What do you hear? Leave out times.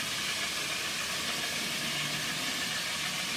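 N gauge model trains running round the layout.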